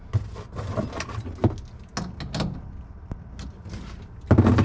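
A run of light clicks and knocks, then one louder thump about four and a half seconds in.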